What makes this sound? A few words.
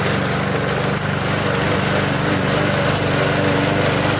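lawn mower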